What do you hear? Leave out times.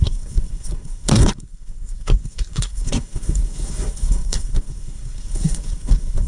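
Dirt bike engine running at low revs on a slow descent over rocky ground, with frequent knocks and rattles as the bike rides over stones.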